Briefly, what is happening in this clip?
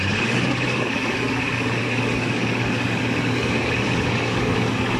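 Diesel engine of a Caterpillar CB-634C tandem-drum roller running.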